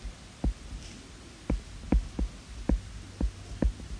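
Stylus tapping and ticking on a tablet's glass screen while handwriting: about nine light, irregular taps, faint.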